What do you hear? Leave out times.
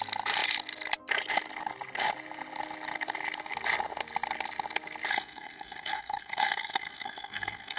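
Hacksaw cutting through a clamped sheet of 1/8-inch 4130 chromoly steel, a fast, even run of back-and-forth sawing strokes.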